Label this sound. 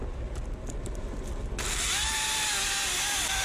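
chainsaw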